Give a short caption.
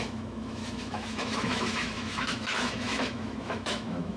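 Kitchen things being handled while baking ingredients are got ready: a string of irregular knocks, clatters and rustles, with a steady low hum underneath.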